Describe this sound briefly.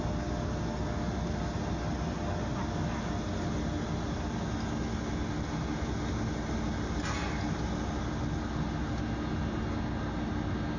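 TDB-1000L extrusion blow moulding machine running as it extrudes the parison for a 1000 L IBC tank: a steady mechanical hum and drone.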